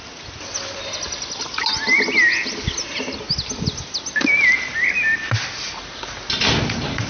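Small birds chirping and trilling in the background, with a single sharp knock a little past halfway and a rustle with a second knock soon after, from someone leaning into a clay tandoor oven.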